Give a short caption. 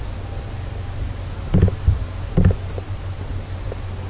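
Computer mouse button clicking several times at irregular intervals, over a steady low hum.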